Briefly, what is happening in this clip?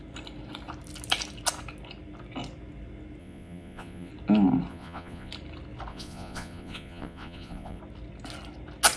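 Close-miked eating of ramen noodles: wet mouth clicks and chewing.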